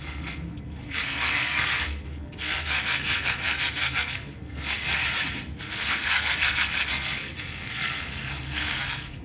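Dry cement crumbs rubbed by hand against the wire mesh of a round metal sieve: a gritty scratching in several stretches of quick back-and-forth strokes, about five a second, with short pauses between.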